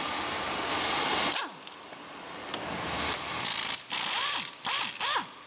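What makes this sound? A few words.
cordless drill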